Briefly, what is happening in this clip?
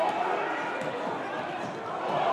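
Game sound in a basketball gym: a ball being dribbled on a hardwood court, with repeated sharp knocks, over the steady, indistinct chatter of the crowd echoing in the hall.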